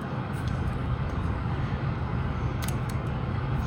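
Low steady room hum with a few faint clicks about three seconds in, from a night-vision monocular and its mount being handled on a workbench.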